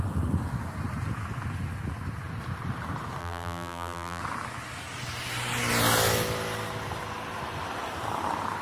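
Car driving past on the road, its engine and tyre noise swelling to a peak about halfway through and then falling away, with the pitch bending as it goes by. Wind rumbles on the microphone before it, and a second car passes more faintly later.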